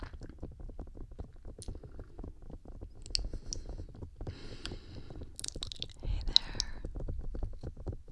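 Fingertips scratching and tapping on the ear pieces of a HeadRec Binal2 binaural microphone: a fast run of small ticks and crackles with a low handling rumble, and louder, hissier rubbing between about four and six and a half seconds in.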